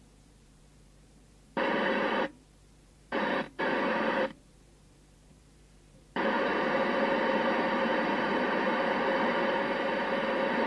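Midland 76-900 FM CB base station receiving, with static hiss from its speaker: three short bursts of hiss in the first few seconds, then steady hiss from about six seconds in while the channel selector is turned up through the channels.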